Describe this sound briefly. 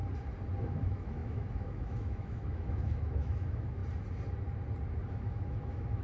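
Train running at speed, heard from inside a passenger carriage: a steady low rumble of wheels on track.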